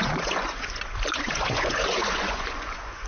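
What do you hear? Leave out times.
Sea kayak being paddled on calm sea.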